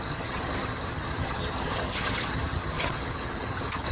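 Hoe striking and scraping wet paddy soil: a few knocks and thuds, the loudest about three seconds in, with a sharp click near the end. A faint steady high tone runs behind.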